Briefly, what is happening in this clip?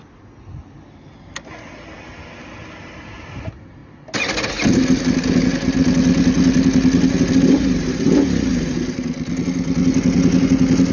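Ducati Desmosedici RR's 90-degree V4 motorcycle engine being started.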